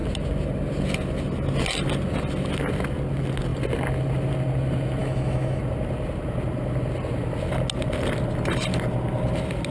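Clothing rustling and scraping close against the microphone during a pat-down, with scattered knocks and clicks, over a steady low hum of an idling vehicle engine.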